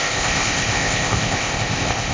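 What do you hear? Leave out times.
Hot oil tempering with chilli flakes and cumin hitting the mutton nihari gravy.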